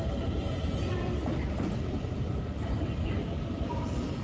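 Taiwan Railways EMU900 electric multiple unit rolling into the station at low speed, its cars passing with a steady rumble of wheels on rail. The wheels knock twice over rail joints about one and a half seconds in.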